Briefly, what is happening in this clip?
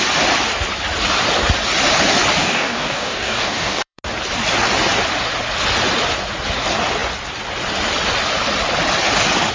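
Small sea waves washing up onto a sandy beach.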